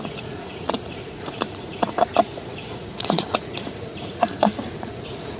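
Small screwdriver tightening a wire terminal screw in a solar panel's plastic junction box: scattered light clicks and ticks, about ten in all, the loudest a little after four and a half seconds in.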